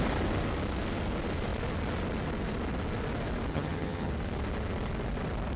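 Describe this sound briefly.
Steady noisy rumble of the Falcon 9 first stage's nine Merlin engines during ascent, with a fine crackle, slowly fading as the rocket climbs away.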